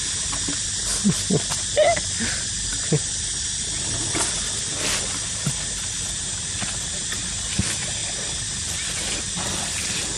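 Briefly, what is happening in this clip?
Steady high hiss of outdoor ambience over a pond.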